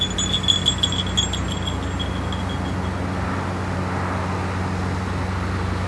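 Small falconry bell on a flying peregrine falcon, jingling in quick uneven shakes for about three seconds and then fading out, over a steady low hum.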